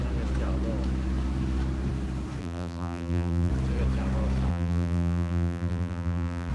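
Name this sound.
hum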